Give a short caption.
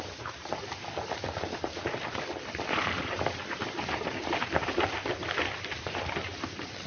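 Horses' hoofbeats coming closer over the hiss of an old film soundtrack, a patter of clops that grows louder.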